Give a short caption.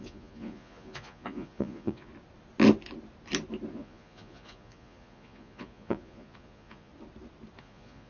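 Small screwdriver working at the screws in the plastic head of a laser air-assist pump, with light ticking and scraping of the tool and the handled housing.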